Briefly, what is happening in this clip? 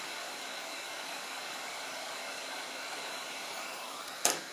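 Hot air rework gun blowing steadily while it reflows the solder under a chip.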